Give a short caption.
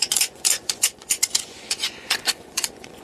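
Metal claw-glove blades tapping on a glass swing-top jar.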